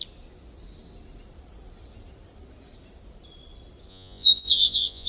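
A songbird singing: a short high trill at the very start, then near the end a run of quick, high whistled notes that jump up and down in pitch.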